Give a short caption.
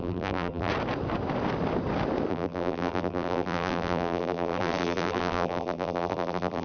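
Wind rushing over the microphone of a camera riding on an electric bike at speed: a loud, steady rush that dips briefly a few times.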